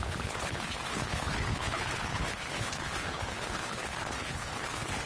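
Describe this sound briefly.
Steady rain falling, with a dense patter of close raindrops.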